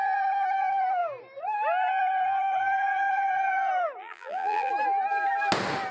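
Women's wedding ululation (uruli): three long, high, held calls, each sliding down in pitch as it ends, the last with several voices at different pitches. A short sharp burst of noise comes just before the end.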